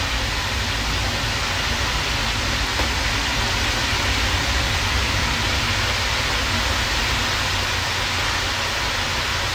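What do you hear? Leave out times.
Steady sizzling of food frying in pans on a stovetop.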